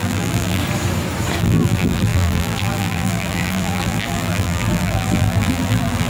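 Outdoor ambience on a handheld phone microphone while walking: a steady low rumble with faint, indistinct voices in the background.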